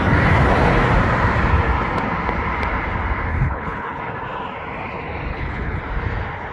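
Highway traffic: the continuous rush of tyres and engines of passing cars, swelling about half a second in and easing off afterwards, over a low uneven rumble.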